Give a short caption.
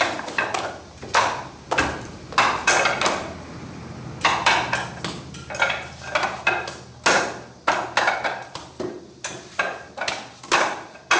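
Wing Chun wooden dummy being struck through its form: a quick, irregular run of sharp wooden knocks and slaps as hands and forearms hit the dummy's wooden arms and padded trunk, often two or three in fast succession.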